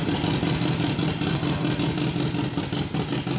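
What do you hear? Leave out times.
Harley-Davidson Breakout's V-twin, fitted with a 120R race motor and Vance & Hines exhaust, starting up.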